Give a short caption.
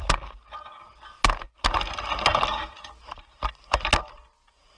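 A metal-tined rake dragging and scraping through cut bramble stems and dead brush, in irregular strokes, with frequent cracks and snaps of twigs.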